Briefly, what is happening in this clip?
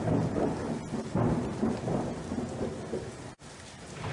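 Thunderstorm.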